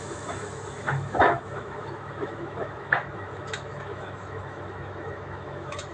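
Low steady hum of a standing train, with a few light clicks and knocks scattered through it.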